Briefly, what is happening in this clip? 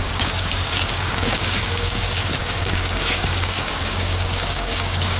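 Great Dane puppies' paws pattering and scuffing on dry grass and dirt, with many small crackles and taps scattered throughout, over a low steady hum.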